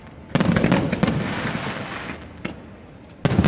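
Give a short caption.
Aerial fireworks display.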